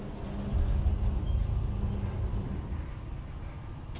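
Low, steady mechanical rumble with a hum, typical of an elevator car in motion; it swells about a second in and the hum fades near the end.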